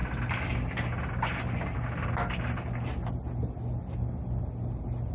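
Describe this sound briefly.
A steady low hum with a few light clicks and knocks.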